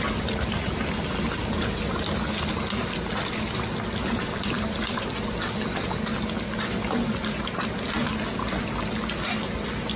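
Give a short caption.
Chicken pieces in coconut-milk sauce simmering in an aluminium pan, a steady bubbling, while a spatula stirs and clicks sharply against the pan a few times.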